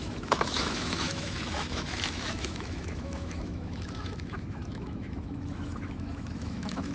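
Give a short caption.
A flock of mallard ducks quacking around the water's edge, with the swans and ducks jostling in the water.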